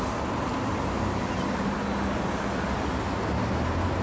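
Steady background noise, an even rumble and hiss with a faint low hum, like distant traffic or ventilation.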